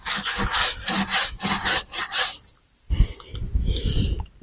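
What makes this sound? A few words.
scrubbing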